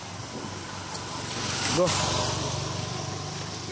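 A motorcycle passing close by: its engine rises to a peak about halfway through, then fades away.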